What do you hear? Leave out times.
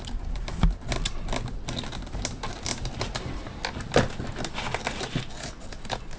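Scissors snipping and cutting through felt insulation around a wire bundle, with hands working around the plastic trim: a run of irregular clicks.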